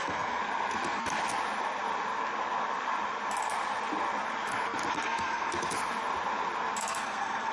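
Computer keyboard typing: faint keystrokes in short clusters of a few clicks, separated by pauses, over a faint steady hiss.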